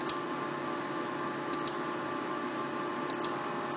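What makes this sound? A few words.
computer mouse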